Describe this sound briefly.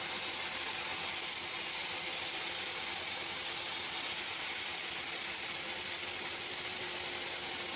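Sawmill band saw ripping lengthwise through a sengon jowo log: a steady, even high-pitched hiss of the blade cutting wood over the motor's running hum.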